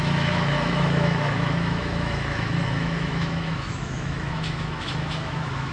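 Steady low engine-like rumble, like a motor vehicle running, with a few faint clicks about two-thirds of the way through.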